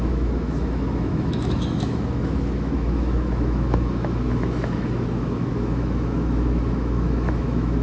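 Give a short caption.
Steady low rumble of background noise, with a few faint clicks.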